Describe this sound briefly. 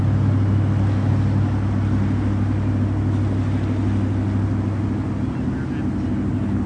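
Steady low drone of boat engines on the water.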